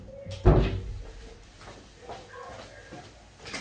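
A person moving about a small room: one loud, deep thump about a second in, then faint knocks and shuffling as they come back to the microphone near the end.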